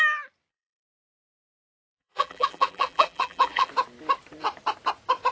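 A calico kitten gives one short meow, under a second long. After a silent gap, hens start clucking in quick succession about halfway through, about four clucks a second.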